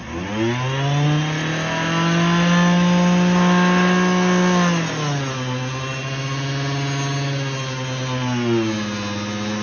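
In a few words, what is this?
bench grinder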